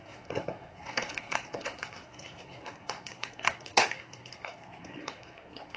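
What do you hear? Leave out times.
Irregular crackles and clicks of a toy box being opened and its plastic robot parts and packaging handled.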